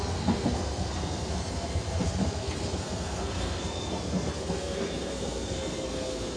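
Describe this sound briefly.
Interior running noise of a Moderus Gamma low-floor tram: a steady rumble of wheels on rail, with a faint whine that slowly falls in pitch while the whole sound grows gradually quieter.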